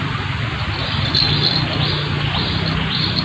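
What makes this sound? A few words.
insect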